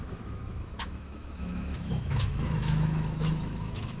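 Vehicle engine running in street traffic, its note rising and holding through the middle and dropping near the end, over a low road rumble with a few sharp clicks.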